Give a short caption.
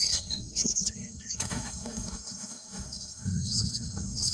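Common myna nestlings begging.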